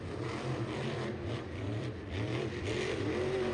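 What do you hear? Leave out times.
Monster truck's supercharged V8 revving hard in repeated bursts, its pitch sweeping up and dropping back again and again.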